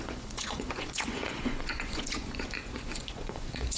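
A person chewing a mouthful of red velvet cake with cream cheese frosting, with many small mouth clicks and smacks.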